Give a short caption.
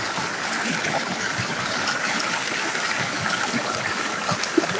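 Shallow rocky stream running over boulders and small cascades, a steady rush of water with fine splashing.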